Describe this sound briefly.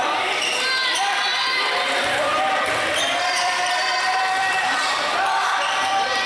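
A basketball being dribbled on a hardwood gym floor, with the bounces echoing in the hall, while players and spectators call out.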